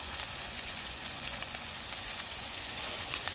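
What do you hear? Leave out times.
Food frying in a pan, sizzling, while a utensil stirs it and knocks against the pan.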